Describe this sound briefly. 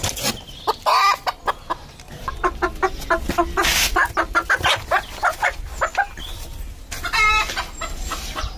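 Mille Fleur bantam chickens clucking and calling.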